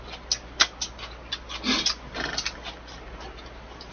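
Close-up eating sounds: lettuce being chewed and chopsticks clicking against plates and bowls, with scattered sharp clicks and a louder burst about two seconds in, over a steady low hum.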